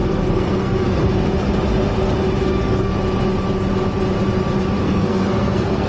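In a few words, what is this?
combine harvester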